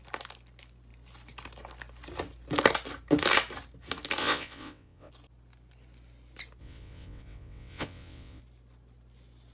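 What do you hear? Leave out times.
Glossy slime being poked, stretched and squeezed by hand, making sharp clicking and popping sounds.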